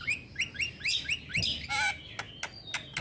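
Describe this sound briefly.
Male Javan myna (jalak kebo) singing in bouts of rapid, sharp chattering notes, mixed with longer, harsher calls, with short pauses between bouts.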